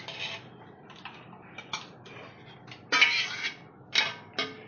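Steel spoon scraping and clinking on a steel plate as roasted chillies, garlic and peanuts are scooped off it into a steel mixer-grinder jar. A few scattered clinks come first, then a longer scrape about three seconds in, then two sharp knocks near the end, the second one ringing.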